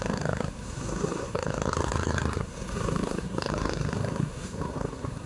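Domestic cat purring steadily, the purr swelling and dipping with each breath about once a second.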